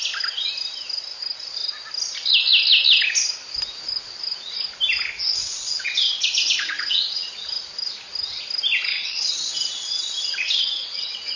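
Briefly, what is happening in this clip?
Crickets chirping in a steady, high, pulsing trill.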